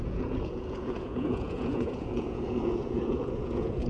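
Steady low wind rumble on the microphone, with a faint broken murmur above it.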